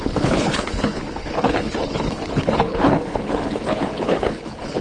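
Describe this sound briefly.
Mountain bike clattering over a rocky trail on a descent: a continuous, irregular rattle and knocking from the bike and tyres hitting rocks.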